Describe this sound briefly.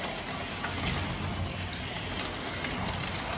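Heavy downpour heard from behind a window: a steady rain hiss with frequent small ticks of drops striking the glass.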